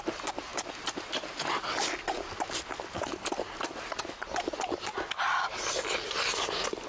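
Close-miked mouth sounds of eating cooked duck: wet lip-smacking and chewing, sharp irregular smacks several times a second.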